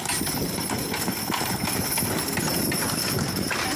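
A team of two draft horses trotting close by, hitched to a wooden-wheeled wagon: a rapid run of hoofbeats and harness clinks over the rumble and rattle of the wagon rolling.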